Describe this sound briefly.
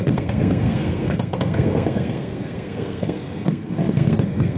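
Aerial fireworks bursting in quick succession: a continuous low rumble of booms with sharp cracks and crackling, in several louder clusters.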